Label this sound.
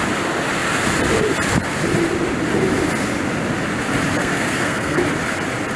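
wind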